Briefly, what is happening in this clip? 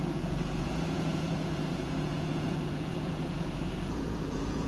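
A JCB backhoe loader's diesel engine running steadily.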